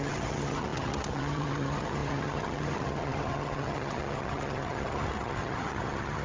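Audi A8's 4.2-litre FSI V8 idling, heard at the exhaust tips as a steady low hum.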